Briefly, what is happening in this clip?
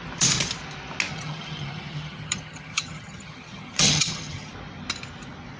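Hand hammer striking red-hot steel on an anvil.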